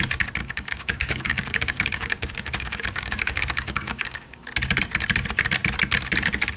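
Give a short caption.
Fast typing on a Keychron K3 low-profile keyboard with optical white (clicky) switches, resting on a bare desk.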